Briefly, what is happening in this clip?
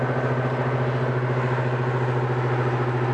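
A large diesel engine running steadily with a constant hum.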